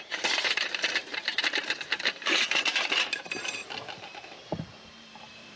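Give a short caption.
Metal pans and parts of a meths-stove camping cookset clinking, clattering and rattling as they are handled and nested inside one another.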